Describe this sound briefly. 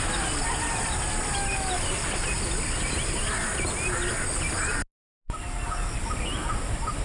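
Rural field ambience.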